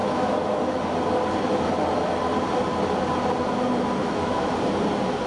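Interior running noise of a TTC ICTS Mark I rapid-transit car, driven by linear induction motors: a steady, even rumble of the car on its track with a few steady hum tones laid over it.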